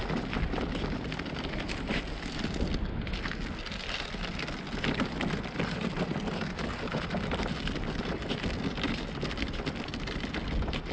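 Wind buffeting the microphone: a steady low rumble with a fine, constant crackle.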